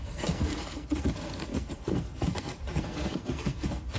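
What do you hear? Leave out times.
Rustling and crinkling of trash being handled and moved about, in two spells.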